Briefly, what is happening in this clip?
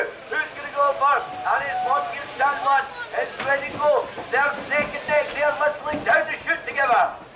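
A man's voice commentating rapidly and continuously, over the steady whirr of electric sheep-shearing handpieces running.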